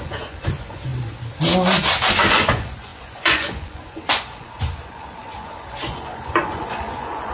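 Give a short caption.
Knife cutting through a head of cabbage on a wooden cutting board: a run of crunchy slicing and scraping strokes, with several sharp knocks of the blade against the board.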